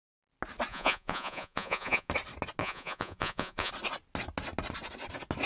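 Marker pen scratching out handwriting in quick strokes, about three a second, starting about half a second in.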